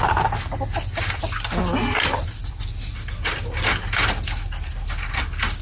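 Backyard hens clucking a few times, short separate clucks over a quiet background.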